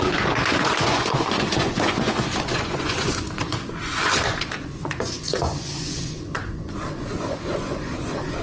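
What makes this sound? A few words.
food packet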